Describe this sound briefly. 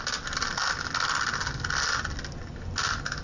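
GAN Megaminx being turned rapidly during a speedsolve: fast runs of plastic clicking and clacking as the faces turn, in bursts separated by brief pauses.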